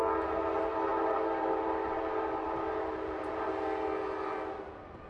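Train horn blowing one long, steady, loud chord of several notes for about four and a half seconds, starting just after the beginning and cutting off near the end.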